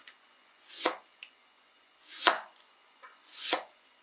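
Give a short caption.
Kitchen knife slicing Korean radish (daikon) on an end-grain wooden cutting board.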